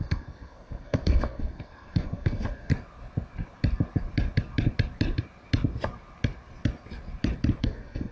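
Pen stylus tapping and scratching on a tablet surface during handwriting: an irregular run of light taps, several a second.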